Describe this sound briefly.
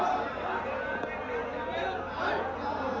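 Many men's voices overlapping at once, a steady crowd of speech with no single voice standing out.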